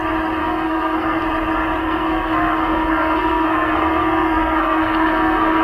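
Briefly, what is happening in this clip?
Radio-controlled bait boat's electric motors running with a steady hum that grows louder as the boat approaches.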